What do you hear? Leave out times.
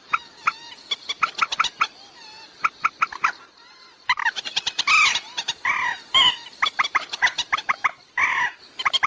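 Common moorhen calls: rapid runs of sharp clucking notes and chattering, in clusters broken by short pauses.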